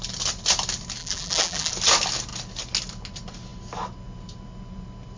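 Stiff Prizm trading cards being flicked and slid against one another as a stack is sorted through by hand: a quick run of sharp snaps and rustles for a couple of seconds, then a few lighter taps.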